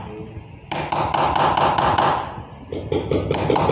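Small chasing hammer striking a hand-held chasing punch against a metal tray in rapid, even taps, in two runs with a short pause between: hand metal chasing (chekanka) of an engraved ornament.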